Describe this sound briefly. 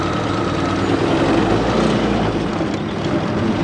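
TKS tankette's engine running steadily.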